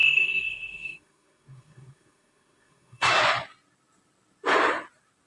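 The ring of a metallic ding fades out in the first second. Then come three short, soft exhaled breaths, about a second and a half apart.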